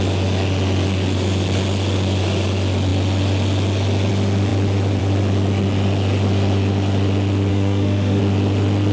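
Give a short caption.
A light aircraft's engine and propeller running steadily, heard from inside the cabin as one loud, unbroken drone.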